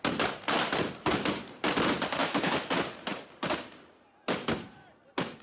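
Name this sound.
firecrackers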